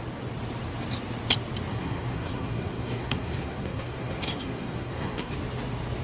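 Trading cards being flipped through by hand, one card at a time: faint, irregular crisp snaps and slides of card stock, about one every second, the loudest a little over a second in.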